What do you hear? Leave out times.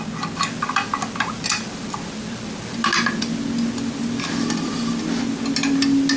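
Small metal clicks and taps as a brass pull handle and its fittings are handled against a hollow aluminium storm-door stile.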